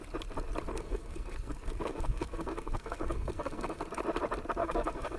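Spinning reel being cranked steadily with a fast run of clicks as a hooked fish is reeled in on a jigging rod, over a low wind rumble and water against the boat's hull.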